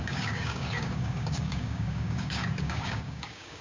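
Chicken pieces frying in a wok while a metal spoon stirs and scrapes them against the pan, over a steady low rumble. The sound falls away shortly before the end.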